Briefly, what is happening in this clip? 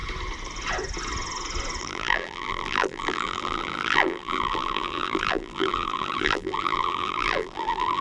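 Spinning reel being cranked on a retrieve.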